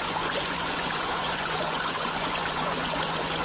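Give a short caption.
Small, shallow creek trickling and burbling over rocks, a steady running-water sound that does not change.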